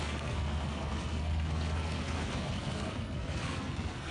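A car's engine running with a steady low hum under a wash of rain and splashing floodwater, heard from inside the car's cabin; the low hum drops away a little over halfway through.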